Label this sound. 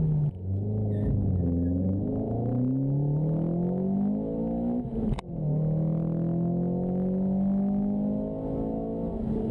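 car engine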